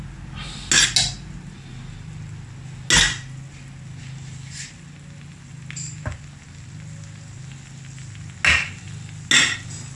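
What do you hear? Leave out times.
Metal spoon clinking against a takoyaki pan as filling is spooned into the wells.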